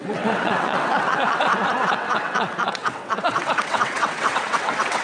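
Studio audience laughing at a punchline, building over the first second, with clapping mixed in that settles into steady applause near the end.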